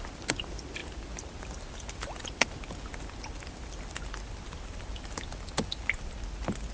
Utena, Lithuania, raindrops on swamp
cold and rain at the local swamp. water drops are falling on partly melted ice. unfortunatelly, I had no better mic to record than this smallest Instamic recording device